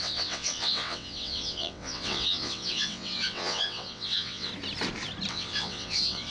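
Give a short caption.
A flock of chicks peeping in a dense, high-pitched chorus.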